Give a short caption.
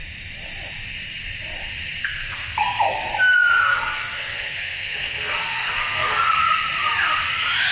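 Tropical evening ambience: a steady, high-pitched insect chorus, with a few falling animal calls over it.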